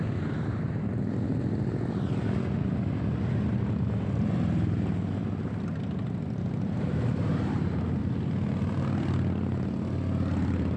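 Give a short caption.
Large cruiser motorcycles riding past one after another, their engines running loud and continuous.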